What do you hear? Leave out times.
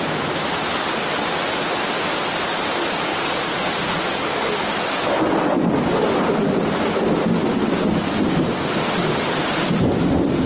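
Heavy rain pouring steadily onto concrete paving in a thunderstorm.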